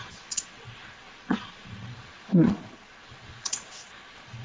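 Sparse computer mouse clicks, a few sharp single clicks spread apart, with one brief murmured voice sound about halfway through.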